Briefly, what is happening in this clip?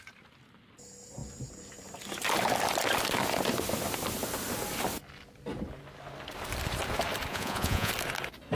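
Car tyre crushing objects one after another.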